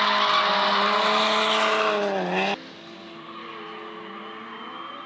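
Race car sliding sideways through a corner at high revs, its tyres screeching over the engine. The engine pitch dips and the sound cuts off suddenly about three seconds in, leaving a quieter engine running further off.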